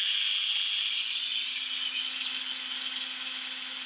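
Cordless drill running at a steady speed with a steady whine, spinning an outboard's drive shaft to turn the water pump impeller; the pump, primed by the raised water level, is pumping water.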